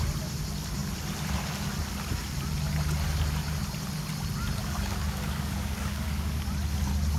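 Small waves lapping and trickling over a pebble shore, with a steady low rumble underneath.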